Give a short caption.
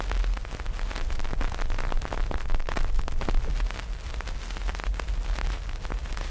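Fingers rubbing and scratching the faux-fur windscreen of a homemade binaural microphone, heard right on the mic: dense crackling and rustling handling noise over a deep rumble.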